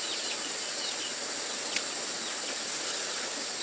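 Steady rural outdoor ambience: a constant high insect hum with a few faint bird chirps at the start. Two light clicks, about two seconds in and near the end, of a spoon or chopsticks against a china bowl.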